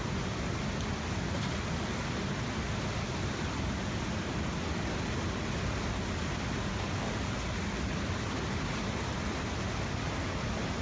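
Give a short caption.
The Tanaro river in flood after bursting its banks, muddy floodwater rushing across the street and over the railings in a steady, unbroken rush of noise.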